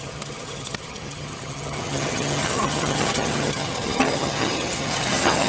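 Arc welding crackling and sizzling over a steady low engine hum, with indistinct voices in the background.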